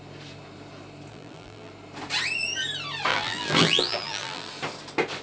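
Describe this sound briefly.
Plastic food packets being handled.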